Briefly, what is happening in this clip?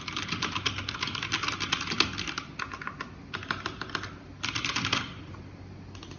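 Typing on an RK61 60% mechanical keyboard with Cherry MX Red linear switches.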